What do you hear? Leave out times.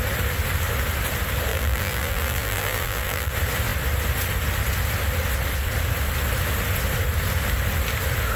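Loud, steady rush of fast-flowing water in heavy monsoon flow, with a low rumble underneath.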